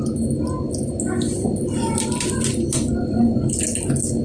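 Raw, oil-marinated bonito fillet being laid on a parchment-lined baking tray: soft wet squishes and paper rustles, clustered about two seconds in and again near the end, over a steady low background hum.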